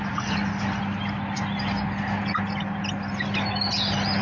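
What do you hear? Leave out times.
Small birds chirping in short, scattered calls over a steady low hum, with a few sharp clicks or knocks.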